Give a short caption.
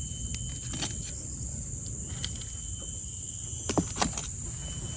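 Stainless-steel kitchen tongs clicking and tapping as whole fried snakehead fish are picked up and set down on a banana leaf on a serving tray.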